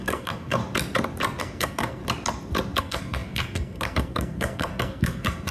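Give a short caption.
Thick jiggly slime being poked and squeezed by hand, making wet clicking sounds.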